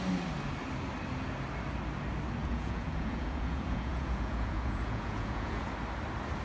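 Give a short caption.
Continuous road traffic, cars and vans passing on a city street.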